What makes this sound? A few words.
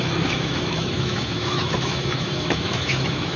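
chicken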